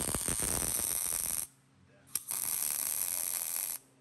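Wire-feed welder's arc crackling on steel in two bursts of about one and a half seconds each, with short pauses between the welds and a brief tick in the first pause.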